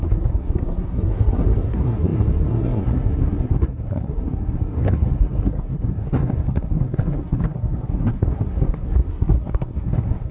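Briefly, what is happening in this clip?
Wind buffeting the microphone of a bike-mounted action camera while cycling, a loud, steady low rumble mixed with tyre noise on the road surface.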